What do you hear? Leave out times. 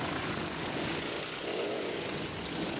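Many cruiser motorcycles riding past one after another as a group pulls out onto the road, their engines overlapping and revving, with pitches that rise and fall as each bike goes by.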